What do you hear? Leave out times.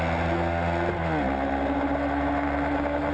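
Kawasaki Ninja 650 parallel-twin engine pulling hard on track, its pitch climbing and falling as the rider works the throttle.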